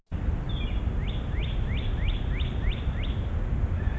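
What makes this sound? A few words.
bird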